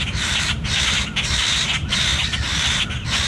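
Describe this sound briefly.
Crows cawing over and over, mobbing a red-tailed hawk perched in a treetop, over a low rumble.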